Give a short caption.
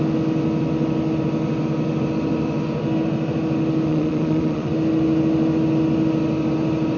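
Caterpillar 323 hydraulic excavator running steadily, heard from inside the cab: an even engine drone with a steady tone held over it.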